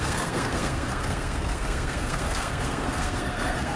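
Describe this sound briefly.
Cabin noise of an off-road vehicle driving on a deep-sand track: steady engine and tyre noise, with frequent rattles and knocks from the body and load as it bounces.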